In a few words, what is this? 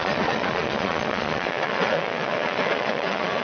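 model train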